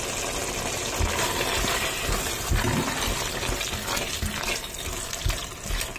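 Diced beef frying in a tomato and onion sofrito in a cast iron pot, a steady sizzle over medium heat. A few short knocks and scrapes come from the spatula stirring against the pot.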